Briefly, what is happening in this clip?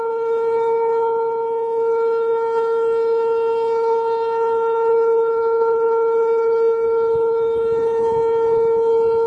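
American Signal T-128 rotating electromechanical warning siren sounding a steady Full Alert tone on one unchanging pitch during a routine test. The level swells and dips gently as the horn turns.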